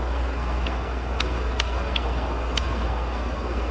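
Fast river current rushing steadily, with a constant low rumble beneath it and a handful of short, faint clicks about one to three seconds in.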